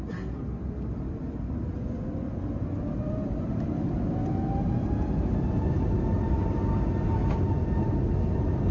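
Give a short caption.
Cabin sound of an Airbus A321neo's Pratt & Whitney geared turbofan engines spooling up to takeoff thrust.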